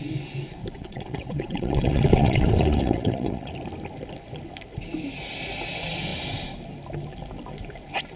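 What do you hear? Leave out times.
Scuba diver breathing through a regulator underwater.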